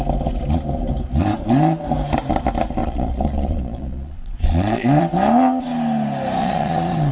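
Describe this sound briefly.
BMW M140i's tuned turbocharged straight-six, heard from inside the car, pulling hard through the gears.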